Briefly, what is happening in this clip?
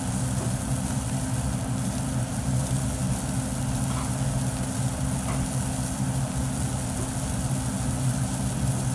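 Salmon fillets sizzling in a frying pan, a steady hiss over a steady low hum.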